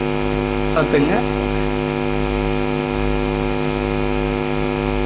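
Steady electrical mains hum with a ladder of overtones running under the audio. A short vocal sound comes about a second in.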